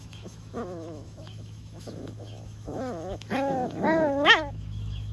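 Bolonka puppies yelping while they play-wrestle: a short yelp at the start, another about half a second in, then a quick run of rising-and-falling yelps from about two and a half seconds in, the last one the loudest.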